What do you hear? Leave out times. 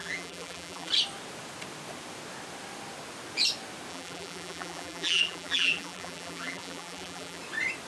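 Common myna calling: a scattered run of about ten short, sharp, high notes, several of them sweeping down in pitch.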